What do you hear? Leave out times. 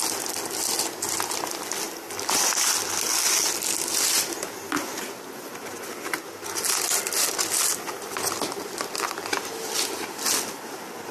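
Plastic wrapping and cardboard packaging crinkling and rustling as a boxed car speaker is unpacked by hand, with dense irregular crackles throughout.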